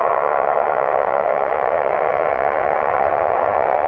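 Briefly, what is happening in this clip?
The four turbofan engines of a Boeing 747 freighter at takeoff power on the runway.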